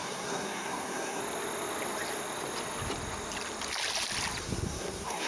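A hooked bass splashes hard at the surface about four seconds in, over a faint steady hiss of wind and water, with a few dull knocks around it.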